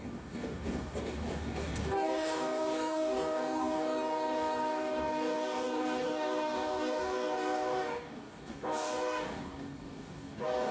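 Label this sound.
train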